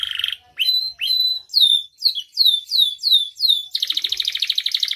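Domestic canary singing: a rapid rolling trill, then a string of about three downward-sliding whistled notes a second, then another fast trill that steps up to a higher, faster one near the end.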